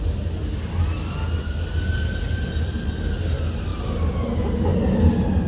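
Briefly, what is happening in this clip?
An emergency-vehicle siren wails in two long rising-and-falling sweeps over a steady low background rumble.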